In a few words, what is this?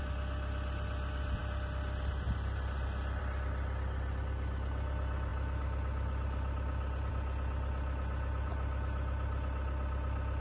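engine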